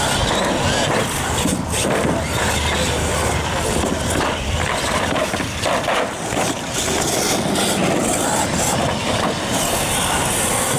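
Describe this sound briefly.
Radio-controlled monster trucks racing over concrete: motors running and tyres rolling, with several sharp knocks as they hit and land off the ramps.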